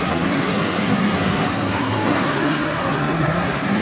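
MX2-class motocross bike engines revving hard, their pitch repeatedly rising and falling back as the riders work the throttle around the track.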